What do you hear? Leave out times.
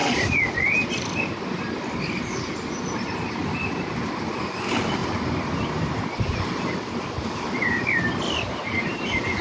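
Outdoor ambience: small birds chirping now and then over a steady background rush.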